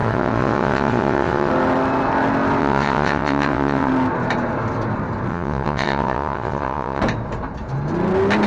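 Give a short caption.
Rally car's engine heard from inside the cabin, running hard at high revs.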